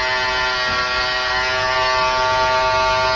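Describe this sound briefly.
Corded electric hair clipper buzzing steadily at one unchanging pitch while it trims line designs into short hair.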